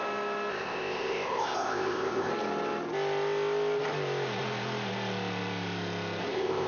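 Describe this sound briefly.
Onboard sound of a Porsche 911 RSR's flat-six race engine at high revs, dropping in pitch with a downshift.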